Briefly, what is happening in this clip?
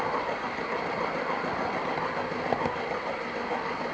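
OO gauge model train running along its track: a steady whirr from the motor and wheels with clicking over the rail joints.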